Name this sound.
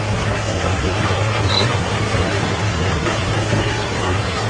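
outboard motor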